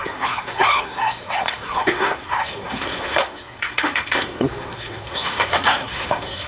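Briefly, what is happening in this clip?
Puppies whimpering and squeaking in a series of short, high, rising-and-falling calls.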